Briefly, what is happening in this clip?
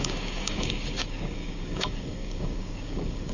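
Steady rain with wind buffeting the microphone, and scattered sharp ticks at uneven intervals.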